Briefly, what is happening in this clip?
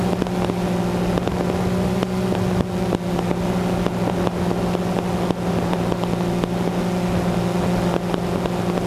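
DJI Phantom 2 quadcopter's motors and propellers, heard from the camera on board, running with a steady hum in flight. The pitch shifts slightly a few times as the motor speeds change.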